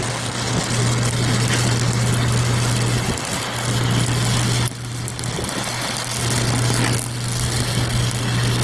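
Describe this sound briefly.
Oxy-acetylene welding torch burning a neutral flame, hissing steadily as it melts a puddle in thin steel, over a steady low hum.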